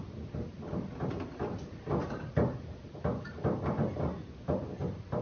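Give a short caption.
Spin-on fuel water separator filter being twisted off its housing by hand.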